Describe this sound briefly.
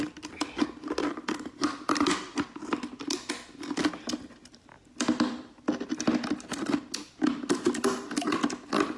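A plastic water bottle being cut and handled: a busy run of irregular clicks, crackles and snips, broken by a few short pauses.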